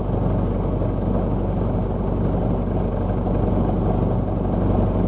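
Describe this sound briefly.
1978 Cessna 172's four-cylinder Lycoming piston engine and propeller running at low power while taxiing, heard from inside the cabin as a steady drone.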